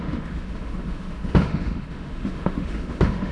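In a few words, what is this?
fireworks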